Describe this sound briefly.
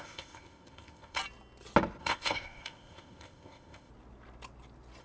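Eating sounds: a spoon clicking and scraping against a bowl while scooping mixed bibimbap rice, with chewing in between.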